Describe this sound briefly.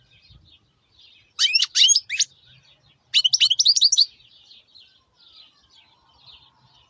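European goldfinch singing.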